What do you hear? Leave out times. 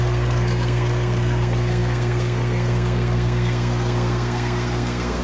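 Water from a pool pond's return pouring in and splashing steadily at the surface, with bubbles, over a steady low hum.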